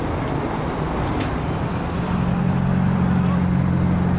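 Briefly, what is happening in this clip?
Street traffic: a semi tractor's diesel engine rumbling as the truck drives slowly past.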